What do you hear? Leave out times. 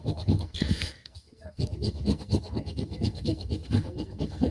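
A large metal coin scratching the coating off a paper scratch-off lottery ticket in rapid back-and-forth strokes.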